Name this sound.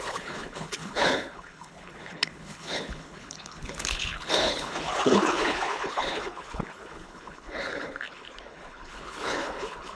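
water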